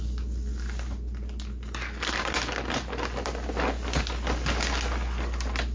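Clear plastic bag crinkling and crackling as it is pulled open and a folded T-shirt is slid out, starting about two seconds in and going on in a busy run of sharp crackles until near the end.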